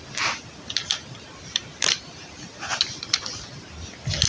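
Handling noise from a small wooden toy train car turned over in the fingers close to the microphone: scattered sharp clicks and brief rubbing sounds, the loudest click about two seconds in and a small flurry near the end.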